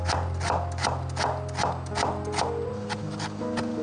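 Chef's knife finely chopping carrot on a wooden cutting board: sharp, evenly spaced strikes about three a second. The strikes become fainter in the last second and a half.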